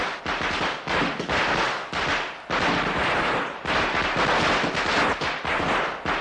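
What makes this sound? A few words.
firecrackers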